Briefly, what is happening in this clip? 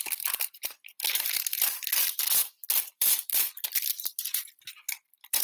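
Plastic shrink-wrap being slit and torn off a cardboard trading-card hanger box.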